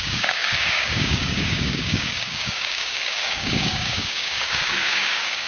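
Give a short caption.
Ground beef patties sizzling on a hot propane flat-top griddle as meatballs are smashed flat under a burger press, a steady hiss with a few dull low rumbles.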